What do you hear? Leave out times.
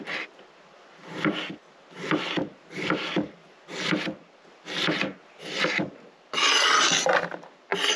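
A kitchen knife cutting through potatoes onto a wooden cutting board, about a dozen separate strokes, some longer and rasping.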